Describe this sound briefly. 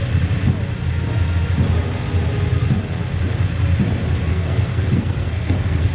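Engines of a column of police motorcycles running as they ride slowly past, a steady low rumble.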